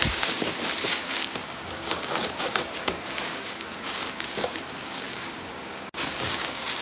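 Plastic bubble wrap crinkling and crackling as it is snipped with scissors and pulled at by hand on a cardboard box.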